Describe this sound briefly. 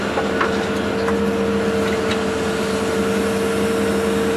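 Excavator engine and hydraulics running steadily, heard from inside the operator's cab: a steady hum with a constant whine.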